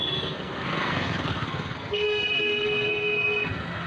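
Busy market-street traffic: motor vehicles running in slow traffic, with a vehicle horn held for about a second and a half just after the middle.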